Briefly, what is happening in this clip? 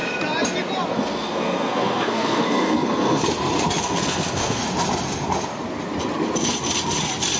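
Sydney Light Rail Alstom Citadis low-floor tram passing close by on a curved junction, its steel wheels rumbling on the rails. Thin high-pitched wheel squeals rise and fade at several points.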